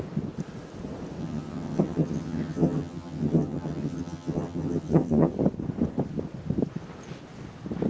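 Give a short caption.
Gusty wind buffeting the microphone.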